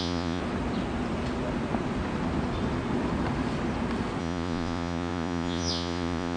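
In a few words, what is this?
bird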